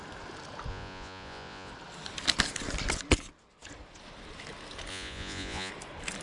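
A spinning reel being handled and wound, with a few sharp clicks, the loudest about three seconds in, over a steady wash of shallow water and wind noise.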